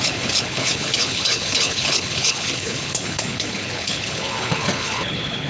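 Chicken karahi sizzling in a karahi wok while a metal ladle stirs and scrapes it in quick strokes, about three a second. There are a couple of sharp clinks partway through, and the sizzle eases near the end.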